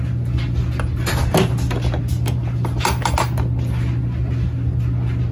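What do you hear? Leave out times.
Sharp plastic clicks and clacks from the latches and clear lid of a Milwaukee 10-compartment small parts organizer as it is unsnapped and opened.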